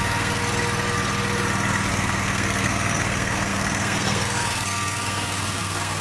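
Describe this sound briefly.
Freshly installed Kawasaki 25 hp twin-cylinder engine in a John Deere 757 Ztrak mower starts on the choke for its first run.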